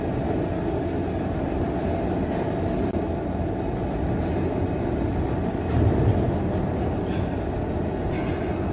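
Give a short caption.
Steady drone of heavy machinery in a steel-pipe lathe shop.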